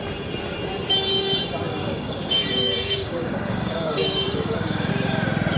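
Road vehicle horns honking three times: a half-second toot about a second in, a longer one at two and a half seconds, and a short one after four seconds, over crowd chatter and street noise. An engine is running close by in the second half.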